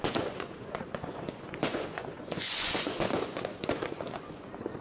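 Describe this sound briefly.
New Year's fireworks and firecrackers going off all around: a continual, irregular run of sharp bangs and pops at varying distances.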